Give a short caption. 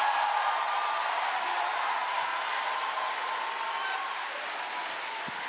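A large theatre audience applauding and cheering, with shouts from the crowd mixed in.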